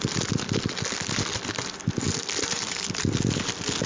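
Packaging crinkling and tearing as a prize piggy bank is unwrapped by hand, with irregular crackles and short handling knocks throughout.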